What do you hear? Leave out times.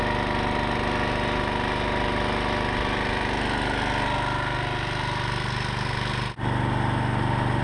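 Homemade outboard kicker motor built from a 12.5 horsepower vertical-shaft gas engine running steadily under way, pushing the pontoon boat.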